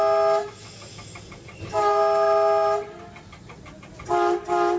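Horn of a MAN metre-gauge diesel railcar sounding for a level crossing ahead. A long blast ends about half a second in, a second blast of about a second follows two seconds in, then two short blasts on a slightly lower chord come near the end. Quieter railcar running noise fills the gaps between blasts.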